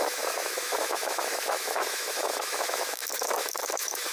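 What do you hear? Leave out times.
A spoon spreading thick cake batter in a plastic container: a run of irregular soft scrapes and clicks.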